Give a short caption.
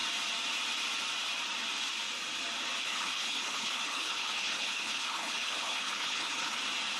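Sawmill band saw running and ripping lengthwise through a cempaka log, a steady high rushing saw noise that holds even throughout.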